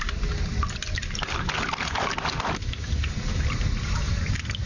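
Water running from a hose into a large stretchy rubber toy, filling it, with small splashes and drips and a louder rush of water near the middle.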